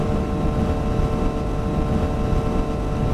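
Kawasaki Z900's inline-four engine running at a steady pitch while cruising, with wind rumbling over the microphone.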